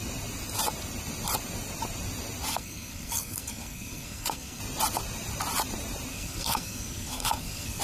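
Long machete-style knife chopping slices off a fresh root held in the hand over a wooden mortar: about a dozen sharp, irregular chops, roughly one a second, some coming in quick pairs.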